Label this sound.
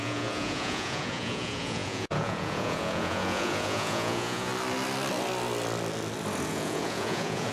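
motorcycle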